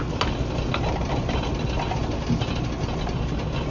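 Pot of butter sauce cooking on the stove: a steady low rumble with a few light clicks, about one a second, from stirring or bubbling.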